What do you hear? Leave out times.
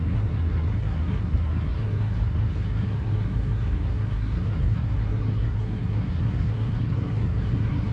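Side-by-side UTV driving along a dirt track, heard from the driver's seat: the engine runs at a steady pace, a constant sound that is mostly low in pitch, with no change in speed.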